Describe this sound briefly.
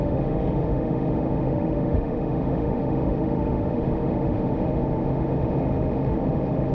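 Detroit Diesel 12V71 two-stroke V12 diesel in a Kenworth W900A running at a steady speed on the move, its exhaust note holding one even pitch.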